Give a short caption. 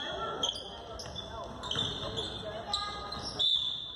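A basketball being dribbled and bouncing on a hardwood gym floor during live play, the knocks repeating irregularly, mixed with indistinct voices, all echoing in a large gymnasium.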